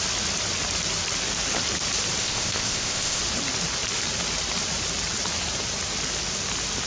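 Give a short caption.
Steady rain-like hiss of forest background noise.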